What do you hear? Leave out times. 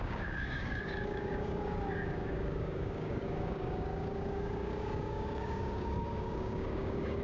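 Sodi RT10 rental kart's engine, heard onboard.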